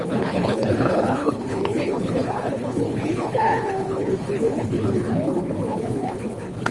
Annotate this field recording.
Into a quiet park, girl scouts playing and a drone filming her.